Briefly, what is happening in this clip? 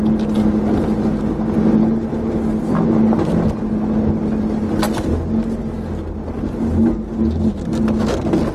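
A 4x4's engine running at low speed, heard from inside the cab as a steady hum, with scattered knocks and rattles throughout.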